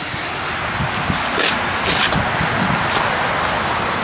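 Steady outdoor background noise on a car lot, picked up by a handheld phone's microphone while it is carried around a parked SUV, with two brief sharp clicks about one and a half and two seconds in.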